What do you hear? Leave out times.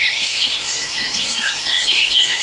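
Tractor engine running steadily.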